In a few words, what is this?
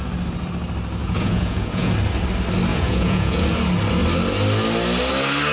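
motorcycle engine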